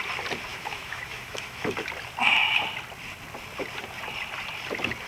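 Water lapping against a sea kayak's plastic hull, with wind on the microphone. A louder rush of noise comes about two and a half seconds in, with a few faint knocks around it.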